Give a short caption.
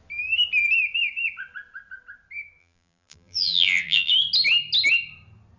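Orange-headed thrush singing: about six loud phrases of quick falling whistles and rapid repeated notes.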